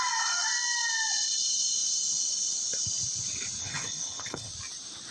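A rooster crows once, a single call of just under two seconds that falls slightly at its end, over a steady high-pitched insect drone. A sharp click about four seconds in.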